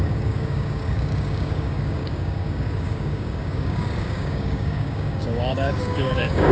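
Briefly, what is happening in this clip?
Komatsu PC490HRD-11 high-reach demolition excavator's diesel engine running steadily at idle, a low even rumble, while its hydraulic lines are pressurized to lock the boom coupler pins.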